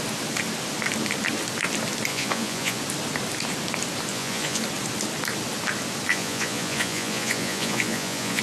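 A cat chewing and licking up wet canned tuna: faint, irregular wet smacks and clicks from its mouth and tongue.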